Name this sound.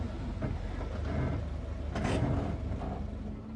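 ambulance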